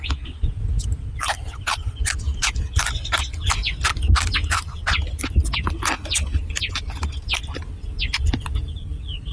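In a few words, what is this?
chewing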